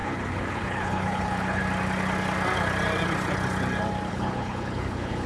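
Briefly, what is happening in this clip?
Caterpillar 3406B inline-six diesel truck engine idling steadily.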